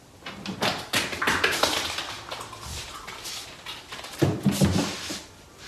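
Dog's claws tapping and scrabbling as it gets down off a plastic training platform and moves over foam floor mats, then a cluster of heavier knocks as it climbs back onto the platform about four seconds in, with a few lighter taps after.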